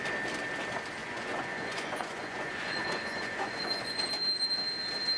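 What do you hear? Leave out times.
Steam-driven sawmill drive machinery running: belts, pulleys, chains and gearing clattering.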